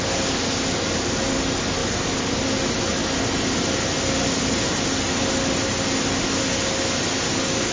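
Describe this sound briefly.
FERMAT FGU RT CNC universal milling machine running through an automatic pallet change.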